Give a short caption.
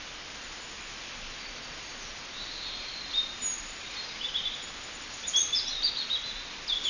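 Small birds chirping faintly, with many short high calls and twitters scattered over a quiet background hiss.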